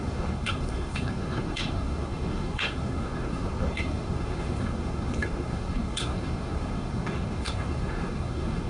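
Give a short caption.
Close-up chewing of Flamin' Hot Cheeto-breaded fried seafood and pickles.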